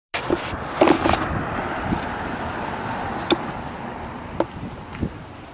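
Mountain bike rolling over pavement, with wind noise on a helmet-mounted iPod nano's microphone and a few sharp clicks and knocks, the loudest cluster about a second in.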